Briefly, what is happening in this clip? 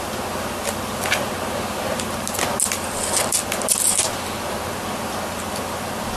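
A cat moving on a wooden floor and pawing at a loose cord, giving a scatter of light, sharp clicks and taps.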